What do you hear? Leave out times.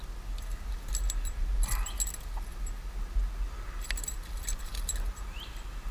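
Light metallic clicks and jingling in a few short clusters, over a steady low rumble.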